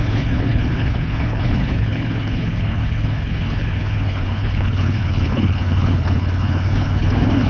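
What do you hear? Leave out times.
Off-road motorcycle engine running as the bike rides along a trail, with wind noise on the microphone.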